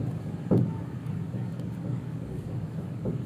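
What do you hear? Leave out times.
Steady low hum like a motor or distant traffic.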